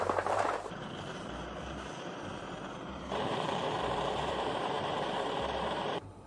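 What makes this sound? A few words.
charcoal, gas torch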